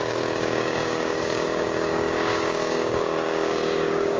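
Laser 180 four-stroke glow engine of a large radio-controlled Tiger Moth biplane model, running steadily in flight with its propeller, an even drone at constant pitch.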